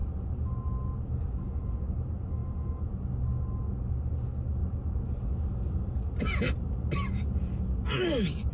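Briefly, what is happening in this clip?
Steady low engine and road rumble of a flatbed tow truck and surrounding traffic moving through an intersection.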